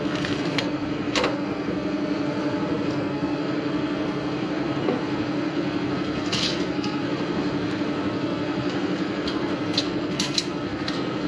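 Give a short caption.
Vacuum pump of a DAF combination jetting and vacuum tanker lorry running steadily, with several sharp metal clanks as suction hose sections are coupled together.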